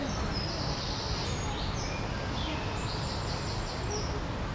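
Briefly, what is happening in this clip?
Steady low background rumble of outdoor ambient noise.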